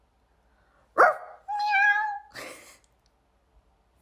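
An animal noise made by a person: a cat-like meow. A sudden rising yelp comes about a second in, then a drawn-out meow held at a steady pitch, ending in a short breathy rasp.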